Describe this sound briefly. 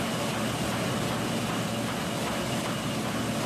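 Pocket-type window-envelope making machine running at speed: a loud, steady mechanical din over a constant hum.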